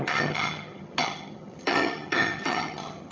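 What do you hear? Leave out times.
Metal ladle clinking against a glass baking dish as sauce is spread, about nine sharp knocks with a short ring, in two irregular clusters.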